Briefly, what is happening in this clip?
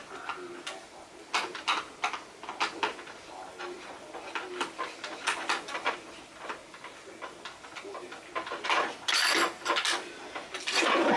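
Small screwdriver working the screws of a hard plastic toy vehicle, with scattered clicks, scrapes and plastic knocks as the toy is handled.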